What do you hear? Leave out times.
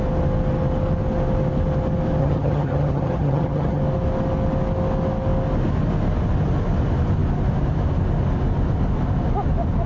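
Aston Martin Vantage F1 Edition's twin-turbo V8 heard from inside the cabin at close to top speed, around 290 km/h: a loud, steady engine drone over heavy wind and road noise.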